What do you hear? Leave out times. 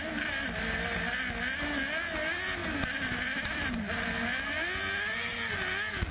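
Kart cross buggy's 600cc Yamaha R6 inline-four motorcycle engine heard on board, racing: its pitch rises and falls again and again as the throttle is opened and closed through the track's straights and corners.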